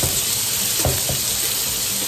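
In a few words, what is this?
frying bacon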